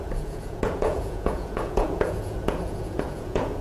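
Handwriting strokes: a series of short, sharp taps and scrapes, irregular, about two or three a second.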